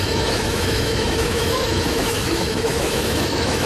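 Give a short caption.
Loaded Norfolk Southern coal hopper cars rolling past: a steady rumble of steel wheels on rail with a rhythmic clickety-clack and a steady high wheel squeal.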